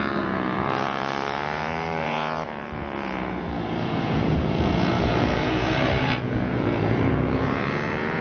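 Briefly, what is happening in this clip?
Racing motorcycle engine revving hard as the bike laps the track, its pitch rising and falling several times with throttle and gear changes.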